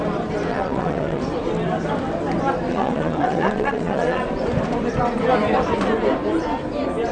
Jour de marché la très animée rue du commerce avec la terrasse du bar du marché, un joueur de hand pan se prépare.